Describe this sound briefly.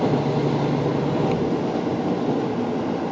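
KiHa 40 diesel railcar under way, heard from inside: a steady diesel engine drone with the wheels clicking over rail joints.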